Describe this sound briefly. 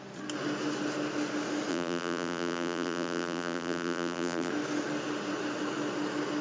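A tailor's steam iron letting out steam as it presses a suit jacket.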